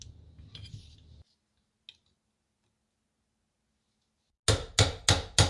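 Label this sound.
hammer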